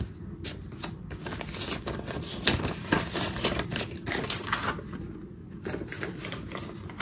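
Paper dollar bills rustling and flicking as they are sorted by hand and laid onto stacks: soft, irregular crackles and taps.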